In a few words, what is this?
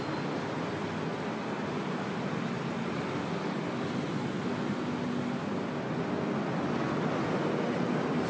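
city traffic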